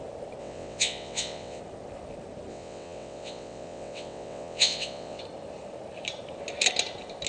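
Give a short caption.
Metal carabiners and snap hooks on a climbing harness clinking and scraping while rope and lanyards are rigged: a dozen or so sharp clinks at irregular intervals, over a steady low hum.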